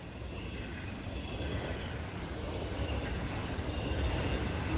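Florida East Coast Railway freight train of autorack cars rolling past: a steady rumble of steel wheels on rail that grows gradually louder, with a faint high squeal of wheels.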